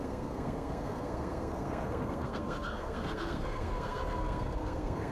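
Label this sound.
go-kart engine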